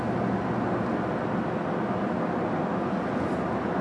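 Steady road and engine noise heard inside a moving vehicle's cabin: an even rumble of tyres and engine.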